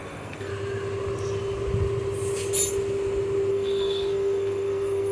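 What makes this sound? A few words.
machine hum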